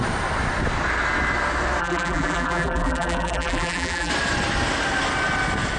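Tram running on the street, with a faint electric whine that falls slowly in pitch over a low rumble.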